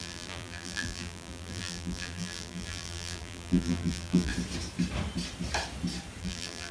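Dry-erase marker writing on a whiteboard: faint, short scratching strokes with pauses between them, a little louder from about three and a half seconds in.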